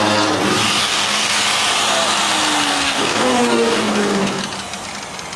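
Angle grinder with a masonry cutoff disc cutting through the steel floor of a truck bed, its motor whining steadily. Around the middle its pitch falls as it winds down, and it goes much quieter after about four and a half seconds.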